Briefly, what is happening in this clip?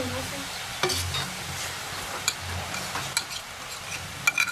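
Shredded momo filling sizzling in a hot black wok as a metal spatula stirs it, with scattered clicks and scrapes of the spatula against the pan.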